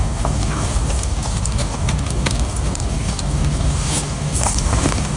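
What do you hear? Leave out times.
Dogs licking and smacking at a treat held out by hand: a scatter of small, irregular wet clicks.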